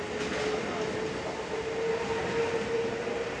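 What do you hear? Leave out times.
Mumbai suburban local train (EMU) running past the platform, a steady rumble of wheels and carriages with a whine that rises slowly in pitch as the train picks up speed.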